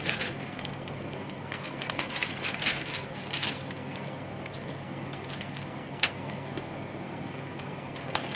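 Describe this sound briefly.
Wax paper crinkling and crackling in irregular bursts of sharp clicks as it is handled and taped over an LED light strip, over a steady low hum.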